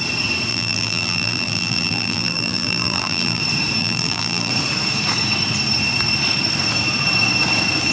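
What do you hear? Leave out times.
Outdoor forest ambience: a steady, high two-pitched insect drone throughout.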